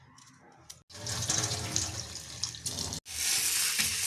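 Tap water running into a bowl in a steel sink while hands swish dill leaves in it. It starts abruptly about a second in and becomes steadier and louder from about three seconds in.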